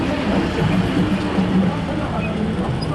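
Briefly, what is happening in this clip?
Busy city street traffic: car and van engines passing close, with horns tooting and people's voices in the background.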